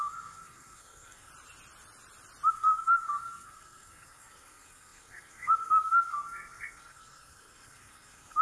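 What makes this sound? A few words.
whistle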